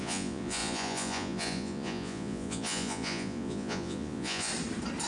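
Irregular sharp metallic clicks and clinks of box wrenches on the steel nut and bolt of a fixed-point hanger as it is tightened, over a steady low hum.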